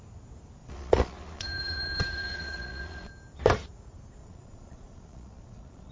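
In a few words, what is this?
ball impact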